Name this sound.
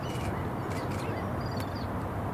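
birds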